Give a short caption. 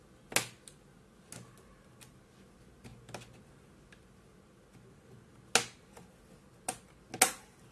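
Plastic snap clips of a Lenovo IdeaPad 3 laptop's bottom cover clicking loose one after another as a plastic pick is worked along the seam. The sharp clicks come at irregular intervals, with several louder snaps among fainter ticks.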